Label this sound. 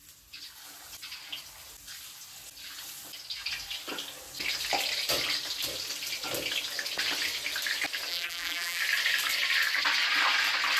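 frying oil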